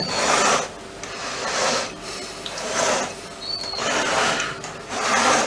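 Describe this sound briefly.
Silicone spatula scraping and smoothing thick cheesecake cream in a metal springform pan.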